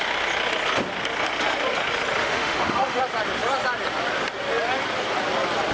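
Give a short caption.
Cars and SUVs running as they move slowly through a crowded street, with people's voices around them.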